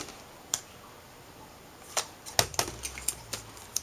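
Small piece of aluminium foil being handled and crinkled: a couple of isolated sharp clicks, then a dense run of irregular clicks and crackles from about halfway.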